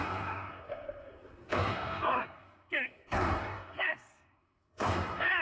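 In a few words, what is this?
sledgehammer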